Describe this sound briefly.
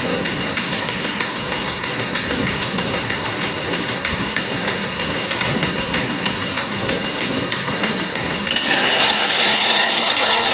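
Belt-driven pedestal grinder (a 1923 Mayer-Schmidt) running steadily with its wheel spinning free.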